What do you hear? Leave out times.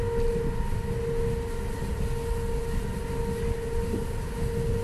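ÖBB class 4020 electric multiple unit heard from inside the passenger car as it pulls away from a station.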